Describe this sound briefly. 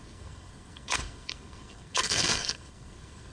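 Ferro rod struck with the spine of a knife.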